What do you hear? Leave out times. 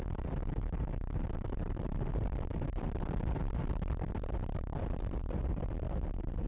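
Car driving at highway speed, its engine, tyre and wind noise picked up loud and dense by a dashcam.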